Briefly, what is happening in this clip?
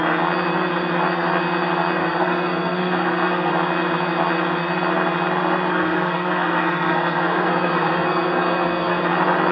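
A tricopter's three electric motors and propellers whirring steadily in flight, heard close up from the camera mounted on it.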